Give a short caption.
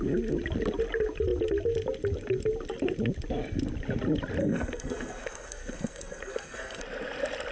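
Muffled water noise heard through a submerged camera housing.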